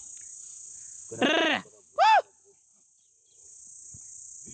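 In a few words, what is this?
insects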